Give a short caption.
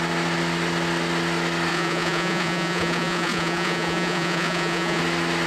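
A steady machine hum with several held tones over an even hiss, unchanging throughout.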